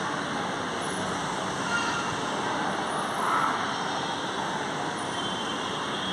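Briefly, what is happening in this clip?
Pune Metro train pulling slowly into an elevated station, a steady rushing rumble.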